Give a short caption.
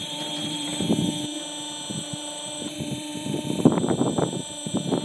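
A steady machine hum with a constant tone.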